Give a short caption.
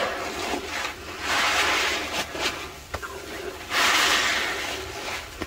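A porous sponge soaked in sudsy pine cleaner is squeezed by hand in a bowl of thick foam.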